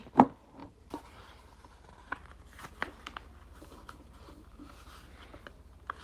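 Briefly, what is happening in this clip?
A sheet of paper being folded and its creases pressed flat by hand on a desk: scattered crackles and taps.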